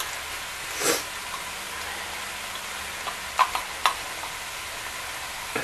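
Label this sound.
fork and can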